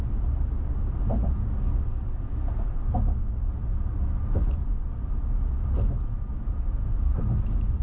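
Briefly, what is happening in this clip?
Steady road and engine rumble of a car at highway speed, heard from inside the cabin.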